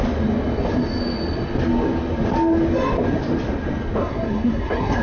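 Passenger train running on a curving single-line hill section, heard from a carriage window: a steady rumble with knocks from the wheels over the track and short intermittent wheel squeals on the curve.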